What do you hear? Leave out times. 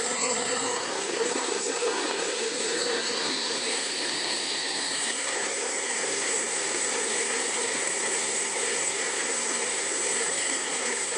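Home-built turbocharger jet engine running continuously: a loud rushing roar with a steady high-pitched turbine whine over it. The tone of the roar shifts a little now and then.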